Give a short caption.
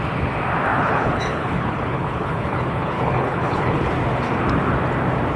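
Distant jet aircraft noise.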